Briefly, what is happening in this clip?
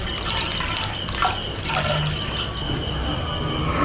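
Milk poured from a plastic packet into an aluminium pot, with the rustle of the packet and small clinks of kitchen handling.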